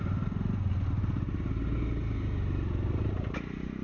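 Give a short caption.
Honda Hornet single-cylinder motorcycle engine pulling away from a stop and accelerating.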